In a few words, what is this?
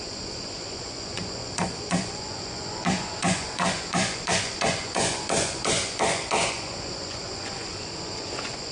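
hammer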